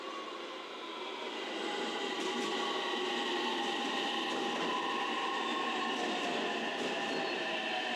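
JR West 227 series electric train pulling out of the station and accelerating away. Several whining motor tones shift in pitch over the rumble of the wheels, and the sound grows louder about one and a half seconds in, with a few faint clicks.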